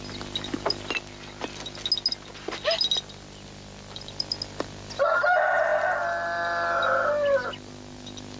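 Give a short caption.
A horse-drawn cart arrives.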